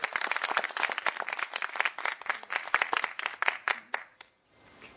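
A small audience clapping by hand, the separate claps easy to pick out. The applause dies away a little over four seconds in.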